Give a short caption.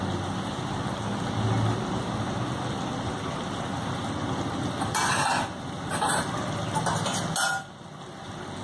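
Tomato pieces frying in hot oil in a steel kadai, a steady sizzle.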